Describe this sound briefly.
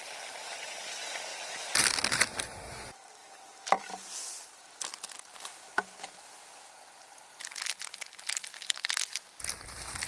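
Wood fire burning hot after a large log has caught, with a steady hiss and repeated clusters of sharp crackles and pops.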